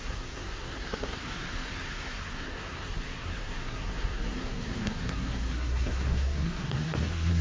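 Steady rain on a wet street. About halfway in, a pickup truck's engine comes in and rises in pitch, loudest near the end, with tyres swishing on the wet road.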